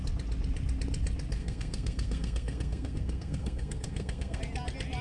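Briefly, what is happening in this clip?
Open-air ambience at a cricket ground.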